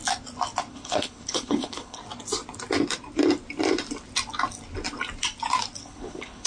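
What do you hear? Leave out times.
Close-miked chewing of mouthfuls of rice and stew meat.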